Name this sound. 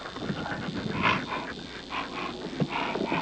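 dog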